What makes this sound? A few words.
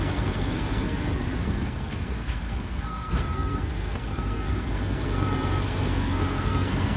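construction machinery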